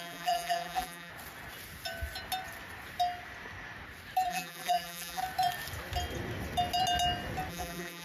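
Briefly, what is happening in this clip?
Bells hung on the necks of grazing cattle, clanking irregularly as the animals move their heads to feed. They come as quick clusters of metallic clanks with a short ringing tone.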